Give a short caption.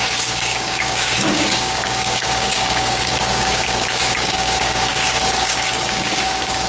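Corn tortilla chips sizzling in hot frying oil, with scattered clinks of a metal slotted spoon and mesh skimmer against the pan as chips are lifted out. A steady faint hum runs underneath.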